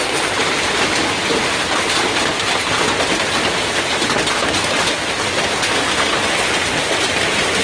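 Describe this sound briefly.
Hailstorm.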